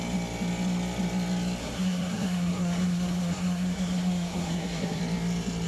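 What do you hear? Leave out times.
Tanaka 175 two-stroke outboard motor running in a water-filled test tub, its propeller churning the water.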